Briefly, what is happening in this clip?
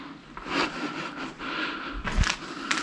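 Footsteps crunching and scraping over debris on a concrete floor, an irregular run of short scuffs.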